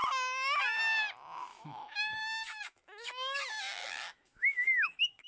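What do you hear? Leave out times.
Rose-ringed (Indian ringneck) parakeet calling: a run of whistled calls that slide up and down in pitch, broken by short harsh squawks and brief pauses.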